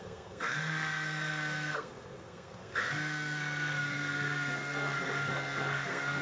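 Random orbital sander sanding body filler on a car panel. Its motor spins up with a steady high whine about half a second in and winds down a second later, then starts again about two and a half seconds in and keeps running.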